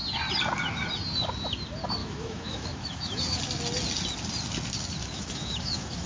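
Chickens calling close by: many short, high, falling peeps scattered throughout, with a few lower clucks.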